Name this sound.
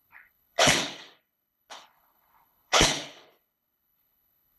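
airsoft gun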